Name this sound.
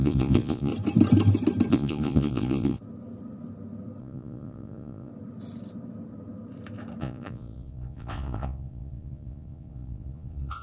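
whisk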